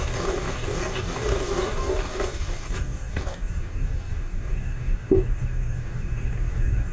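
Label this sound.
water tap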